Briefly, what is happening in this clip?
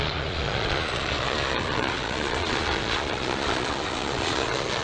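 Boeing 737 twin-jet airliner on landing approach.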